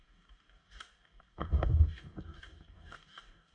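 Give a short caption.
Footsteps and rustling through dry leaves and undergrowth, with irregular clicks and knocks of gear and the rifle-mounted camera being handled.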